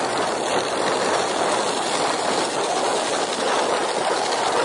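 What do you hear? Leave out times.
Cross-country skis gliding downhill in groomed classic tracks: a steady hiss of the ski bases running over the snow, with no separate strokes.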